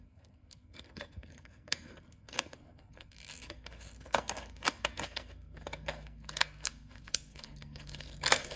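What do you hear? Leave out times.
Scissors cutting open a stiff plastic blister pack around a padlock.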